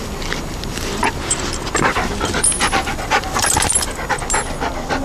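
Siberian husky panting while it rolls and scrambles on grass, with scattered short rustles and clicks and a louder cluster of them just before four seconds in.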